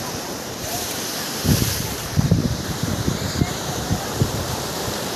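Sea surf washing up a sandy beach, with wind buffeting the microphone in low gusts from about one and a half seconds in.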